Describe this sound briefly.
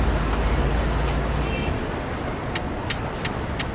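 City street ambience: a steady wash of traffic noise from passing cars.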